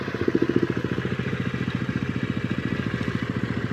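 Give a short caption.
KTM dual-sport motorcycle engine running while riding down a loose gravel trail.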